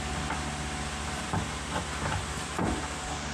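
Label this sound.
hand tool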